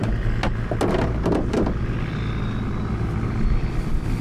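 Plastic fish crates knocking and clattering as an empty crate is handled and set onto a stack, several hollow knocks in the first half, over a steady low motor hum.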